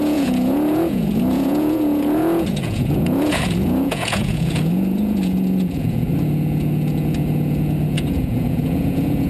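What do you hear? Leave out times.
Formula Offroad buggy's engine heard from inside the cockpit.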